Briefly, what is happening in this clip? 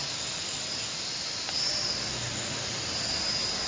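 Small electric RC quadcopter (L6036) in flight: its four motors and propellers make a steady high-pitched whine and hiss whose pitch wavers as the thrust changes.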